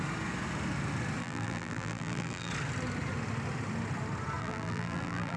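Small motor scooters running past at low speed in a steady engine drone, with one passing close about halfway through.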